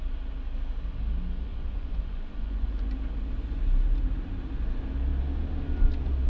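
Steady low rumble of a moving minibus heard inside its passenger cabin: engine and road noise, with a couple of brief bumps late on.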